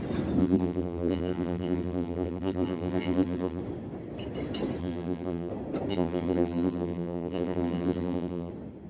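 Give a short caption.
Freight cars of a long freight train rolling past.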